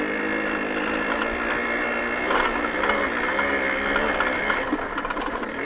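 Babetta 210 moped's small two-stroke single-cylinder engine running under load as it pulls up a hill on a dirt track. The note is fairly steady, wavering slightly midway.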